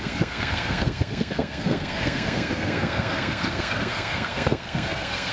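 Claas Lexion 540 combine harvester running under load while harvesting grain maize: a steady machine drone with irregular low rumbles.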